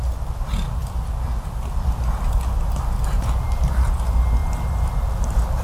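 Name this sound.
horse hooves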